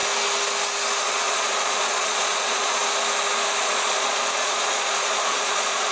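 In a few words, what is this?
CNC router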